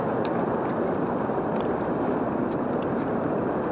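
Fast-flowing river water rushing past a concrete ledge: a steady, even roar of current with a few faint ticks over it.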